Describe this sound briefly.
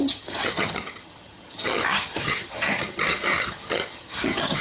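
A pug snuffling and grunting in short irregular bursts as it noses and shoves a rubber pig toy across a wooden floor.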